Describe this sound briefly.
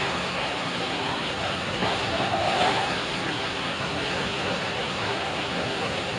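Steady rush of running water in a bathing pool, with the voices and calls of bathers in the background.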